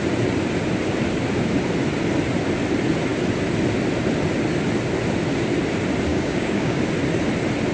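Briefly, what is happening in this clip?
Fast-flowing rocky stream rushing over boulders and small cascades: a steady, even rush of water.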